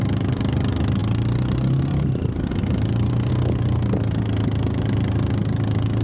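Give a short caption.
ATV engine running while riding a dirt trail, its pitch rising and falling several times as the engine speed changes.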